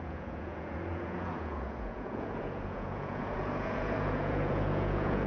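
Engine noise growing steadily louder as a vehicle approaches: a low, steady hum under a rising rush of noise.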